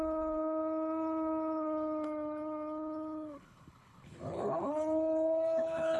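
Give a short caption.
Large dog howling in answer to a passing fire-truck siren, imitating it.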